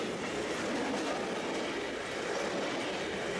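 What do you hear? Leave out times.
Loaded container freight wagons rolling past close by: a steady, loud run of steel wheels on the rails.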